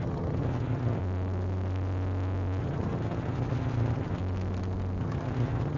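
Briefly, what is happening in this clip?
Twin General Electric CT7 turboprop engines and propellers of a Saab 340A running, heard loud from the cabin beside the engine nacelle: a deep, steady propeller drone with a constant hum beneath, as the airliner rolls along the runway before lift-off.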